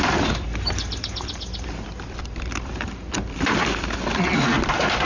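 Sailcloth rustling as it is handled at the mast. A short run of rapid ticking comes about half a second in, and a sharp click about halfway, from the sail's fittings on the wooden mast hoops.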